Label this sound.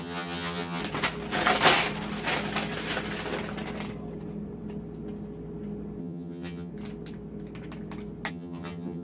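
paper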